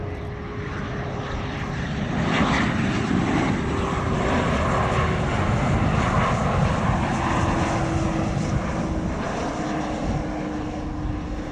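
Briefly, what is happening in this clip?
Twin rear-mounted turbofans of a Gulfstream business jet on final approach, passing close by with the gear down.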